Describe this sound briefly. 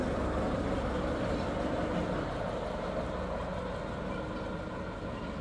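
Train running.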